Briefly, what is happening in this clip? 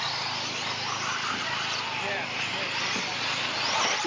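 Several radio-controlled mini truggies running around a dirt track, their motors whining up and down in pitch as they speed up and slow for the corners, with a steady hiss of tyres and dirt.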